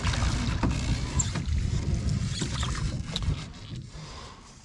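A small rowing boat being manoeuvred on a lake: water sloshing and a few short knocks against the hull, over a steady low rumble.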